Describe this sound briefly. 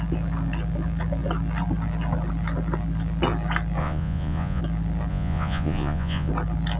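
Close-up eating sounds of rice and vegetable curry eaten by hand: wet chewing and mouth smacks with many small clicks, and squelches as fingers mix and scoop the rice. A steady high-pitched whine and a low hum run underneath.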